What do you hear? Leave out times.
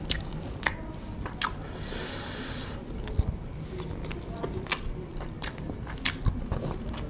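A man eating chicken biryani by hand, close to the microphone: chewing mouthfuls, with many short sharp mouth clicks and smacks scattered throughout.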